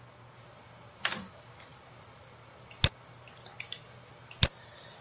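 A few separate clicks and light taps from a computer mouse and keyboard: a soft knock about a second in, then two sharp clicks, with faint ticks between them.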